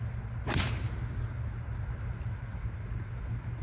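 An eight iron striking a golf ball on a tee shot: a single sharp click about three quarters of a second in.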